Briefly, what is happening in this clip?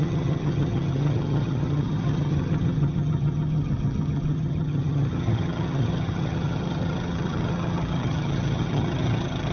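Aircraft towing tug's diesel engine idling steadily.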